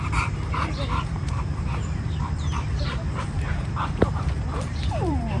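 A two-year-old pit bull making short whining sounds as it pulls on the leash, with falling whines about three and a half and four and a half seconds in.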